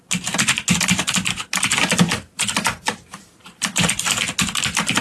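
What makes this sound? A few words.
computer keyboard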